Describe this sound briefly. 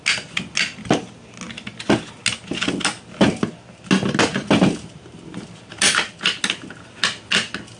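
Irregular metallic clicks, clacks and scrapes as the bolt and action slide of a Mossberg 500 shotgun are worked back and forth inside the receiver, trying to seat them. There are a few longer rattling scrapes among the sharp clicks.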